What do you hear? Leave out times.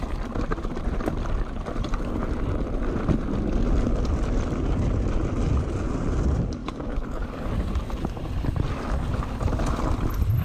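Mountain bike riding over dirt trail and pavement, heard from a camera mounted on it: steady tyre noise and rattling of the bike, mixed with wind buffeting the microphone.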